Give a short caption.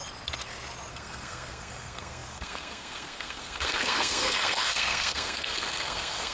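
Catfish pieces frying in hot oil in a steel wok.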